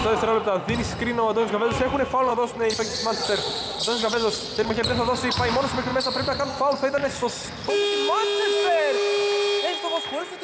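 Basketball scoreboard horn sounds one steady tone for about two and a half seconds, a little past the middle, marking the end of the first half. Before it, a ball bounces on the hardwood court among voices.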